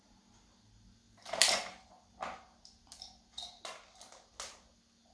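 Plastic cylinders of a spinning dog puzzle toy knocking and clattering as a Kerry Blue Terrier noses at them: one sharp clatter about one and a half seconds in, then a few lighter knocks.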